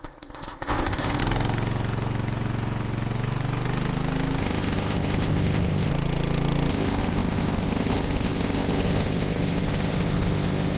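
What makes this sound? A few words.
small engine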